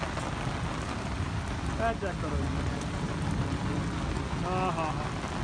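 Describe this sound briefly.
Heavy rain pouring steadily, pattering on the ground and drumming on corrugated metal roof sheets.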